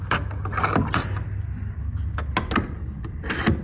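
Metal door latches and a locking handle on a horse trailer's wooden back doors clicking and clacking as they are unlatched and the doors opened. It is a string of sharp metallic clicks, the loudest about a second in, with a quick cluster of clicks later on.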